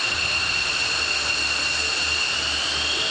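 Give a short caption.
Jet engines of the Thunderbirds' F-16 fighters running on the ramp with a steady high whine.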